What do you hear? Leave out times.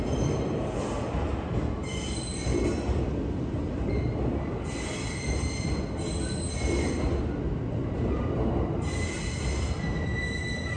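E001 series TRAIN SUITE Shiki-shima rolling slowly over the station tracks, wheels rumbling, with a high wheel squeal that comes and goes.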